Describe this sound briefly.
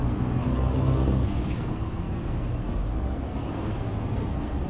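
Rumbling city traffic and wind noise on the microphone of a bicycle riding along a busy avenue.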